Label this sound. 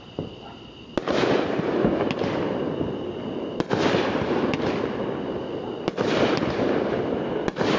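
fireworks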